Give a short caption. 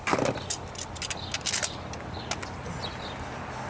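Hand tools clinking.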